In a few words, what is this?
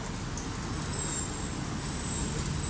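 traffic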